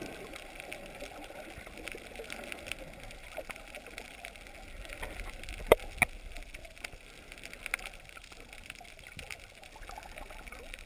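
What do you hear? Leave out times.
Muffled rushing and gurgling of water heard through a submerged camera, with occasional light ticks.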